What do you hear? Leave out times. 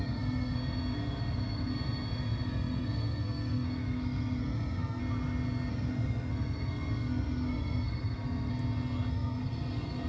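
Mil Mi-17 helicopter in cruising flight, heard from inside the passenger cabin: the twin turboshaft engines, rotor and gearbox make a loud, unchanging drone. It has a deep rumble, a strong steady hum and several thin steady whines above it.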